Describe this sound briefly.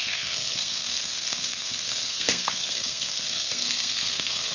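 Spice-coated fish pieces shallow-frying in hot oil in a pan, a steady loud sizzle that starts suddenly as the first piece goes into the oil, with a few sharp pops of spitting oil.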